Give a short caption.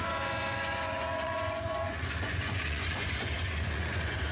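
Freight train passing.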